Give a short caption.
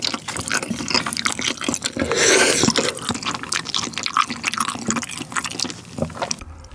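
Close-miked eating sounds: noodles slurped and chewed along with kimchi, with dense wet mouth clicks and smacks and two longer slurps.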